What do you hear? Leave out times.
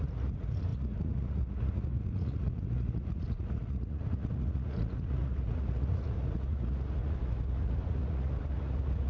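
Wind buffeting the microphone: a steady low rumble with no pitch to it.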